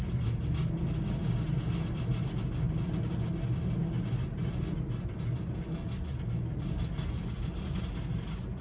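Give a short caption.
Steady low rumble of a Czech Railways sleeper car running at speed, the rolling noise of wheels on rail heard from inside the closed compartment.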